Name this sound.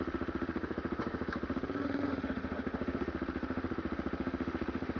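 motorcycle engine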